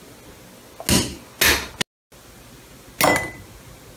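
A mini basketball hitting hard surfaces: two sharp knocks about half a second apart, then after a brief break a third knock with a short ring.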